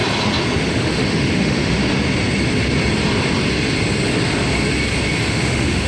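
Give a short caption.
Freight train's container wagons rolling past at speed: a steady rumble of steel wheels on the rails, with high-pitched wheel squeals that come and go.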